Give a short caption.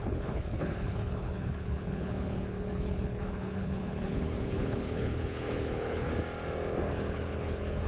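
Motorcycle engine running at a steady cruise while riding, over a constant low rumble of road and wind noise.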